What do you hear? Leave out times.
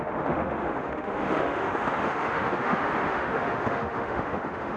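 Wind rushing over the microphone of a camera in a moving car, with the car's road noise underneath.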